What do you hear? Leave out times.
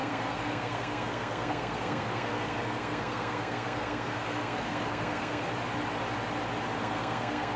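2001 Carrier 5-ton air conditioner running: a loud, steady mechanical hum with a low drone and a steady whine.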